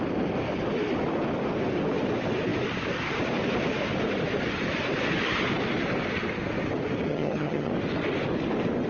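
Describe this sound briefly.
Small ocean waves washing over a shallow sandy shore, with steady wind buffeting the microphone.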